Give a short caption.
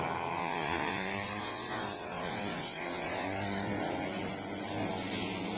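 A pack of junior speedway motorcycles racing on a dirt oval. Several engines overlap, each rising and falling in pitch as the riders go through the straights and turns.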